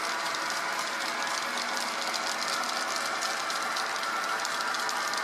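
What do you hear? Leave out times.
HO-scale model freight train rolling past: a steady rumble and fine rapid clicking of metal wheels on the rails, with a faint steady hum running under it.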